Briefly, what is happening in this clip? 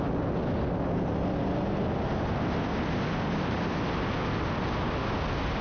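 Loud, steady wind rush on a car-mounted action camera's microphone at highway racing speed.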